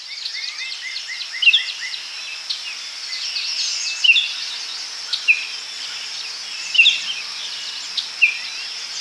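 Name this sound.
birds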